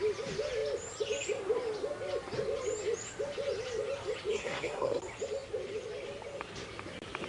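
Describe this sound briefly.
Doves cooing over and over in a steady run of low calls, with small birds chirping faintly higher up.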